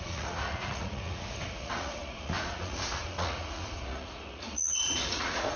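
Schindler HT elevator doors sliding open on arrival at a floor, over a steady low hum, with a brief high-pitched sound about four and a half seconds in.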